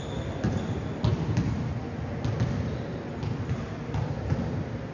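Basketballs bouncing on an indoor court floor, an irregular run of thuds and knocks with players' footsteps among them.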